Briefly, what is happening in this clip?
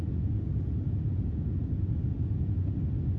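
Boeing 787-10 cabin noise in the climb just after takeoff.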